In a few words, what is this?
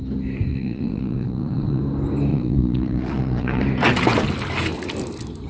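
splash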